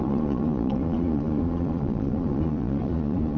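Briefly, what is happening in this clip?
Steady engine and airflow noise inside the cabin of a Boeing 737-500 with CFM56-3 turbofans, a deep, even rumble with no change in pitch, plus a few faint light ticks of cabin rattles.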